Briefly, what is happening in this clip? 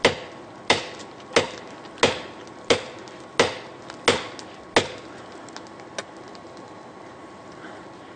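Hand hammer striking hot steel on a small steel anvil, forging a wrench into a knife blank.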